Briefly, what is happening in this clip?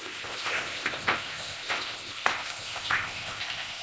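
Food frying in hot oil in a pan: a steady sizzle with frequent sharp pops and crackles.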